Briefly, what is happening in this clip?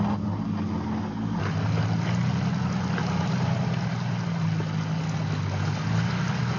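Off-road 4x4's engine running under load on a trail, its note rising and falling as the throttle changes.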